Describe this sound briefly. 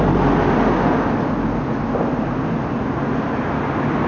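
Steady street ambience: an even haze of road traffic noise.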